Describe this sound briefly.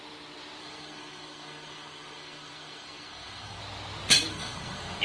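A steady low hum.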